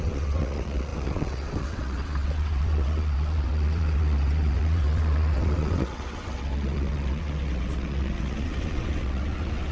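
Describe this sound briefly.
Heavy diesel trucks and buses running in a ferry queue: a steady low engine rumble that swells louder a couple of times.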